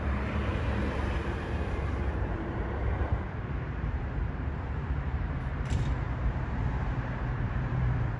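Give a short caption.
Ferrari Roma's twin-turbo V8 idling steadily, with a low even hum.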